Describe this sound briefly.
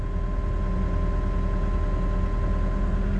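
John Deere 318G skid steer's diesel engine running steadily at idle.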